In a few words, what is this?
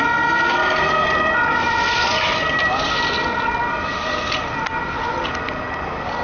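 siren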